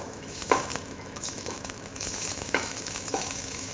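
Red onion and strips of guanciale frying faintly in oil and rendered pork fat in a stainless steel pot, stirred with a wooden spoon that scrapes and knocks against the pot a few times. The sizzle grows a little louder about halfway through.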